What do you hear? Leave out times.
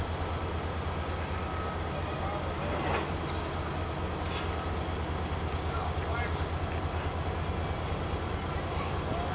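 Sacramento Northern 402 diesel switcher locomotive idling with a steady low engine rumble.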